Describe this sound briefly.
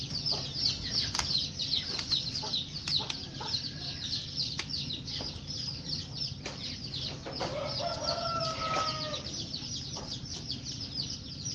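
Small birds chirping rapidly and without pause.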